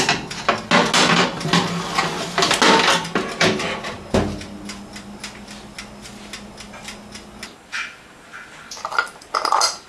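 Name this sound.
oven rack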